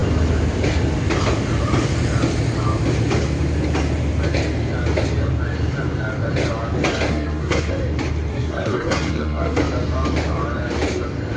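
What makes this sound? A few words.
train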